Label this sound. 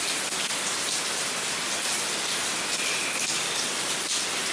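frogs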